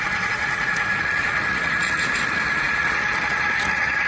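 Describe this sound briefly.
HO scale model locomotives running on the layout's track: a steady mechanical hum with a high whine, growing louder as the trains come closer.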